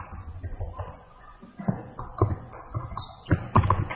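Computer keyboard typing: irregular, quick keystrokes, thicker in the second half, as code is deleted and retyped.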